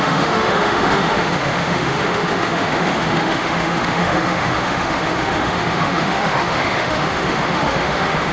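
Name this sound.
tractor engine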